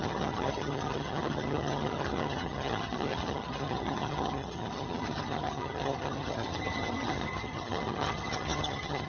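Street trams running past on their rails, a steady rumble of motors and wheels mixed with traffic noise.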